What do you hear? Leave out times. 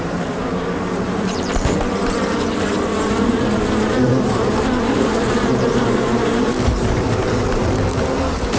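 Loud, dense buzzing of a huge swarm of bees, many wingbeat tones merging into one steady drone.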